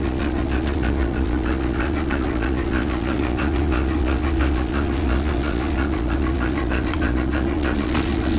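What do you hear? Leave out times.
Siberian husky panting steadily with quick, even breaths.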